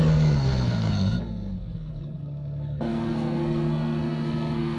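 Unimog off-road truck's engine pulling up a sand slope, its revs falling over the first second and a half; after a short muffled stretch it runs at steady revs.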